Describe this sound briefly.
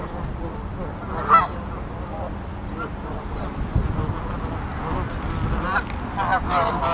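A flock of Canada geese calling close by: a continual scatter of short honks and calls from many birds.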